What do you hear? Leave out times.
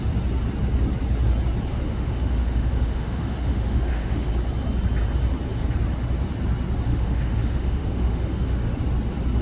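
A steady, low engine rumble from heavy machinery.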